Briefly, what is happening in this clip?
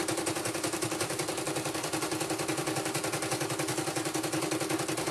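CNY portable computerized embroidery machine stitching a design.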